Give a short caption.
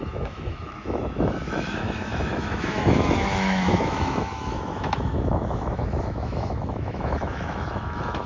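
Large-scale RC aerobatic plane's GP123 petrol engine with tuned exhausts running in flight.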